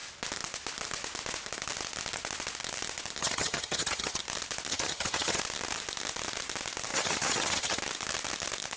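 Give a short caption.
Lesli Cone of Crackling fountain firework spraying sparks, with a dense, continuous hiss and crackle of countless tiny pops.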